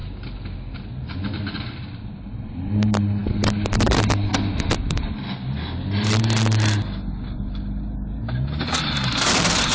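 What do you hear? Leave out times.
A car engine revving up and dropping back over and over, as a driver tries to force the car away with a parking boot clamped on a wheel. Each of about four hard revs brings a burst of harsh scraping and grinding.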